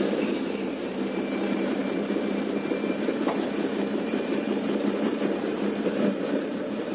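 Tugboat's diesel engine running steadily during close-quarters manoeuvring, with a low, even drone and two faint ticks about three and a half and four and a half seconds in.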